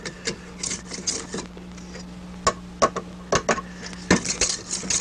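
Small hand plane shaving a split-cane rod strip in a trimming block: a run of short scraping strokes with sharp clicks of the tool between them.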